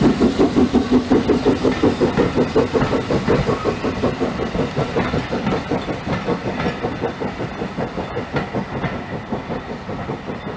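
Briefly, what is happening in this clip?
Bagnall steam saddle tank locomotive working a passenger train past, its exhaust beating in a fast, even rhythm with the clatter of the coaches on the rails.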